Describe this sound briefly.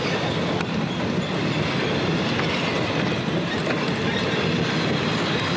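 A train running on rails: steady rumble and wheel clatter.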